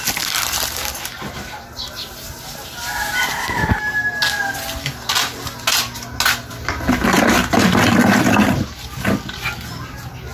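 Rooster crowing: a fainter crow about three seconds in, then a louder, harsher one around seven seconds in, with scattered short clicks.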